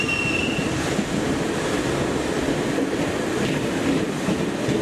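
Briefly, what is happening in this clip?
R68A subway train pulling out of the station and running past.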